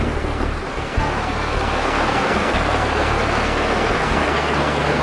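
Snowmelt mountain stream rushing and splashing over rocks, a steady hiss of water that gets louder about a second in.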